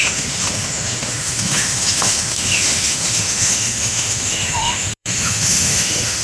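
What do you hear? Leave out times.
Young pigs rooting through dry leaf litter and undergrowth, making scattered rustles and crackles. Short high bird chirps come and go throughout, over a steady high hiss.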